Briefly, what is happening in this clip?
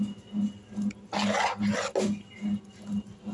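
A metal spoon stirring thick rice-flour batter in an aluminium bowl, scraping against the metal in two long strokes.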